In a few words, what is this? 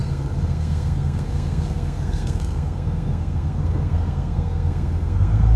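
garbage truck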